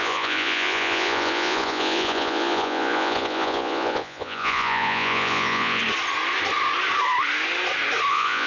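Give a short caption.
A drift car's engine revving up and down hard as it slides sideways, with tyres squealing on the wet tarmac. The sound changes abruptly a few times where the footage cuts.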